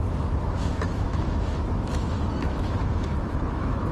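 Steady low rumble of wind buffeting the camera microphone, with a few light clicks as the rod and fishing line are handled.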